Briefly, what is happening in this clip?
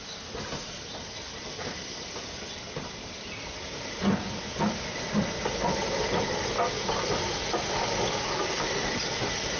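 BR Standard Class 4MT 2-6-4 tank locomotive No.80078 getting under way.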